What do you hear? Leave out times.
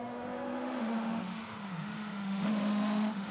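Rally cars driven flat out one after another.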